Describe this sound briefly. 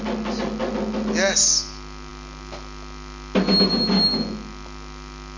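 Steady low electrical mains hum.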